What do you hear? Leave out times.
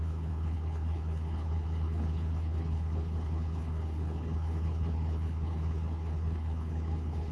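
Bobcat CT1025 compact tractor's diesel engine running at a steady speed while its backhoe attachment works, a constant low drone that doesn't change.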